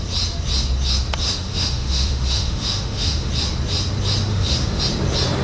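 Forest insect calling in an unbroken series of high, buzzy pulses, about four a second, over a low rumble.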